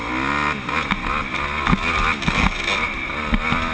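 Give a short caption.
Motocross bike engine revving up and down as it is ridden hard round a dirt track, with sharp knocks here and there.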